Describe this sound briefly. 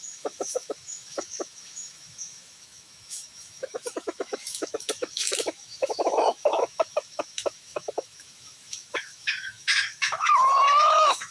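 Red junglefowl rooster clucking in runs of rapid short clucks.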